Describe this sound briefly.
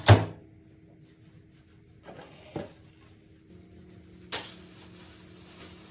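Kitchen handling sounds.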